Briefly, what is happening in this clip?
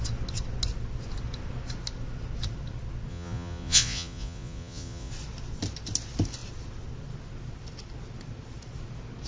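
Small metal parts of a hand-held needle punch clicking and tapping as the caps are unscrewed and set down on a tabletop.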